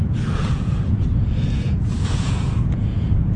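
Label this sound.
sand scoop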